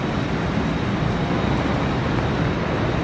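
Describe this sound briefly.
Steady, even rush of falling water from a waterfall, unchanging throughout.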